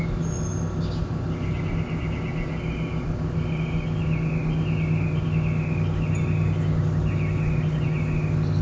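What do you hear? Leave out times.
Backyard ambience: small birds chirping and trilling on and off, over a steady high-pitched insect trill and a low steady hum.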